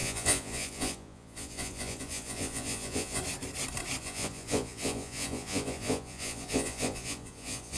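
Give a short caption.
An unpeeled apple being grated on a hand grater: a run of rasping strokes.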